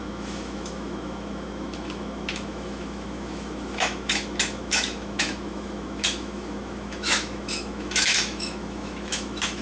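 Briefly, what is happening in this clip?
Metal parts of a Benelli Argo E Pro rifle clicking and clinking as the barrel and bolt assembly is worked onto the receiver. The clicks are irregular and scattered.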